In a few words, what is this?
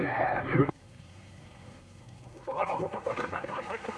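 human voice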